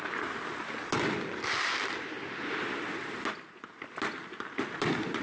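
T Sky "Hot-n-Ready" 500-gram consumer fireworks cake firing: one loud bang about a second in, a brief hiss, then a quick run of sharp bangs through the second half.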